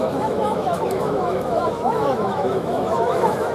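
Crowd of spectators chattering, many voices overlapping at a steady level.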